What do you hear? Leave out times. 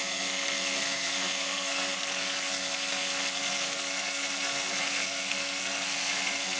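Hydraulic diamond chainsaw cutting into a stone block: a loud, steady grinding with a constant-pitched whine underneath.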